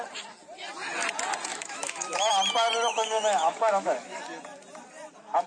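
Several men shouting loudly and excitedly over one another, reacting to a kabaddi tackle, with one high, drawn-out yell in the middle; the shouting dies down near the end.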